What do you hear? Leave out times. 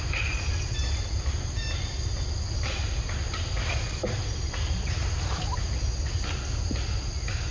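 Steady insect drone, two continuous high-pitched tones, over a low rumble.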